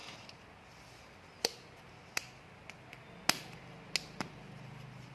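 Hard plastic candy packaging clicking and tapping as fingers pick through and handle it, including a clear plastic blister holding an eyeball-shaped candy: about seven short, sharp, separate clicks, irregularly spaced.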